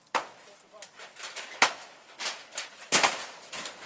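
Sharp chopping blows on the wood of a shack being torn down, half a dozen irregular knocks with the loudest near the end.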